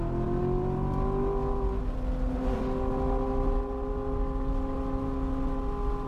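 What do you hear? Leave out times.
A sports car's engine heard from inside the cabin at track speed, pulling through the gears.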